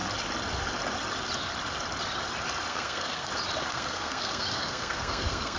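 Water running steadily, an even rush without breaks.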